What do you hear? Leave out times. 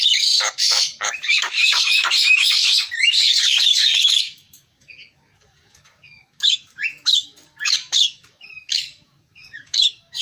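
Javan myna singing loudly: a rapid, varied run of squawks, chirps and whistled notes full of mimicked phrases. It comes in two long dense bursts with scattered notes between them.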